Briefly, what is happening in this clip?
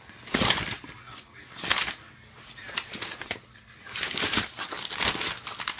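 Paper crinkling and tearing over and over as a dog chews up a spiral notebook and a glossy magazine.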